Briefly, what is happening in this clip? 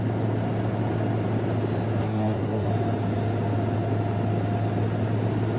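Steady in-flight cabin noise of a Cirrus Vision Jet: its single Williams FJ33 turbofan and the rush of air over the airframe, a constant low hum under a thin whine that drifts slightly in pitch.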